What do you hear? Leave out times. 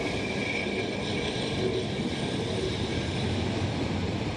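Vintage narrow-gauge passenger carriages rolling past close by, their wheels giving a steady rumble on the rails.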